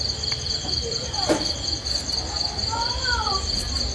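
Crickets trilling in a steady, pulsing chorus, with two sharp knocks of a steel cleaver against a wooden chopping board, one about one and a half seconds in and one near the end.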